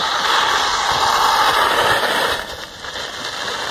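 Small BMX bike's rear tyre skidding on a dirt path: a loud hiss that starts suddenly, eases after about two and a half seconds and trails on more quietly.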